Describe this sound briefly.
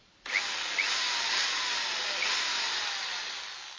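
Corded electric drill boring a hole into wood through a screw hole in a metal drawer slide.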